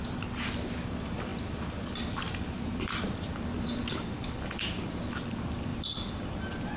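Close mouth sounds of eating spicy instant noodles: slurping strands off a fork and chewing, with a few short wet clicks. A faint steady tone comes in near the end.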